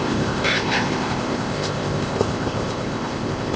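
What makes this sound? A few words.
budgie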